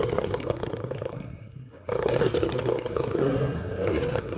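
Lion roaring in two long, rough bouts; the first fades out about two seconds in and the second starts abruptly right after.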